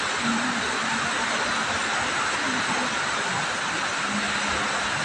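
Heavy rain pouring down, a steady, even hiss of falling water.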